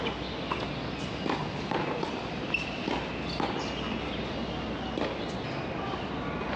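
Tennis ball struck by rackets and bouncing on the court: about ten sharp pops in quick, uneven succession, stopping about five seconds in.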